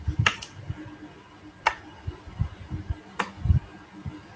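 Computer mouse clicks: a few faint, sharp single clicks about a second and a half apart, with soft low thuds between them.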